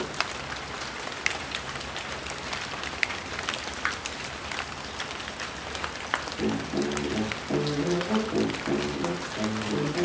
rain + rehearsal
rain on leaves, saxophone rehearsal.
recorded oct 16th, 2008.